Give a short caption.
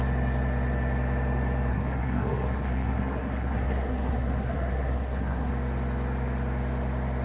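A mobile crane's diesel engine running steadily: a constant low hum with a steady higher tone above it.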